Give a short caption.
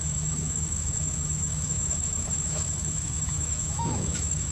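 A steady high-pitched insect drone over a low steady hum.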